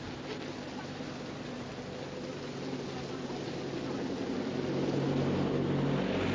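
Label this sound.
car engine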